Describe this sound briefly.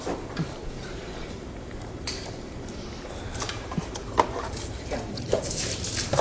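Metal spatula scraping and knocking against a large metal pan while chunks of pork in a thick sauce are turned over, with soft wet squelches from the meat; the knocks are irregular.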